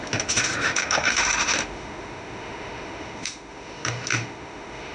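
Scissors cutting leftover yarn: a scratchy rustle of handling for about a second and a half, then a sharp metallic click about three and a half seconds in and two lighter clicks soon after.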